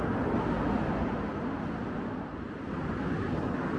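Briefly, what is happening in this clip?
Road traffic on a city street: cars passing one after another, each swelling and fading.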